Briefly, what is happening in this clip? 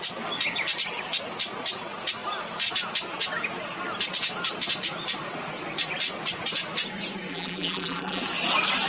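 Small songbirds calling.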